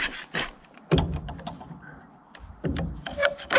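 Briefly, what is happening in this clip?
One-handed bar clamp being fitted and tightened on a wooden board: irregular clicks and knocks with wood rubbing, and a couple of brief creaks as the board is drawn into place.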